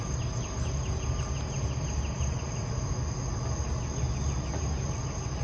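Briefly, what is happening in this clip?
Insects calling in chorus: a steady high trill.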